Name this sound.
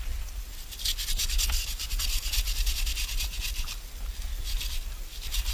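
chain brush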